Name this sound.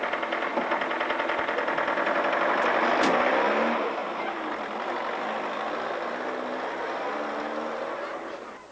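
bus engine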